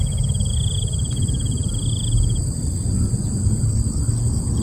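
Insects trilling: a fast pulsed trill that stops about halfway through and starts again at the end, over a steady high-pitched insect drone. A low rumble runs underneath.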